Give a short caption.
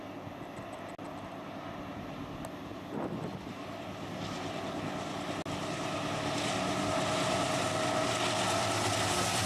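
BNSF diesel freight locomotives grow louder as they approach, their engines running with a steady drone.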